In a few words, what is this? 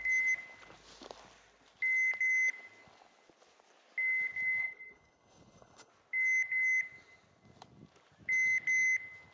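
beeper collar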